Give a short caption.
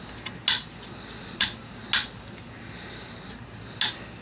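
Copper-tipped billet tapping the edge of a small stone flake.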